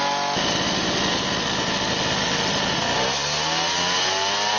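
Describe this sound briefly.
Motobecane moped's single-cylinder two-stroke engine, fitted with an expansion-chamber exhaust, revved up and down on the stand.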